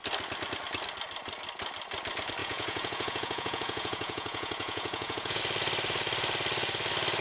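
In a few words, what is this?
small engine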